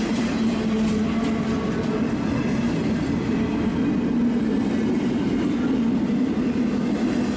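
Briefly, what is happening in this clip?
Double-stack intermodal freight train's well cars rolling past close by: steel wheels running on the rails in a loud, steady rumble with a low hum underneath.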